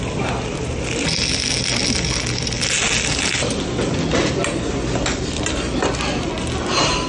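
Metal spoon stirring bibimbap in a stainless-steel bowl, with several sharp clinks of spoon against bowl a few seconds in.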